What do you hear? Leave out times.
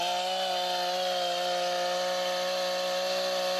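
Echo two-stroke chainsaw cutting through a fallen log at full throttle, in three long cuts.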